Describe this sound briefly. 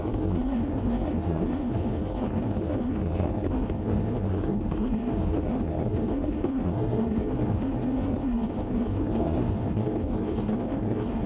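Steady in-cabin drone of a Mazda RX-8 cruising at expressway speed.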